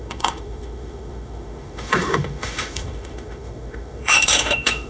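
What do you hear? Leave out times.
A stainless steel canning funnel and glass canning jars clinking and knocking as the funnel is moved from jar to jar. There are about half a dozen scattered clinks.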